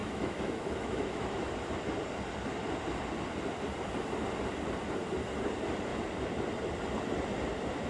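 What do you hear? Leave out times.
Red Keikyu electric commuter trains running through the station.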